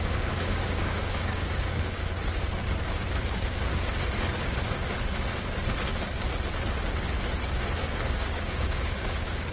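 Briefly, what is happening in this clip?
A 2021 Ford Ranger XLT pickup driving slowly in 4x4 over a muddy road, heard from inside the cab: a steady low rumble of engine and tyres with a hiss of rain.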